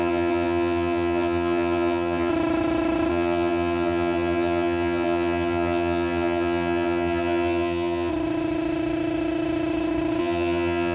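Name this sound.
air pump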